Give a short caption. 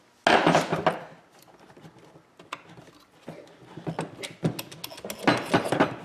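Hands working a plastic sensor wheel off the steel output shaft of a gate-opener actuator's gearbox.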